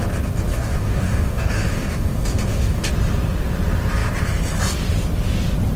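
Felt-tip marker drawing on flip-chart paper: faint, scratchy squeaks in several separate strokes, with a light tick about two and a half seconds in.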